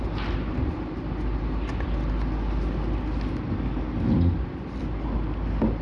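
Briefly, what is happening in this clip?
A sheet of paper being folded and creased by hand on a wooden tabletop.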